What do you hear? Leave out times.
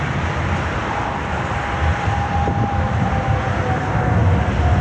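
Flying model of a Star Wars Imperial shuttle passing overhead.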